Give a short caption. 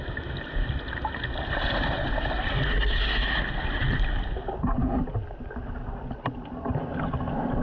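Water sloshing and gurgling close to the microphone.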